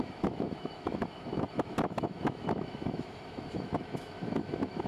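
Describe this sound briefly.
CSX diesel freight locomotives and their cars rolling slowly past on curved track, with steady wheel squeal.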